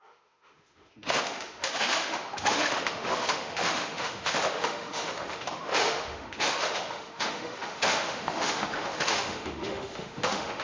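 Loud, dense rustling with many sharp thumps, starting about a second in.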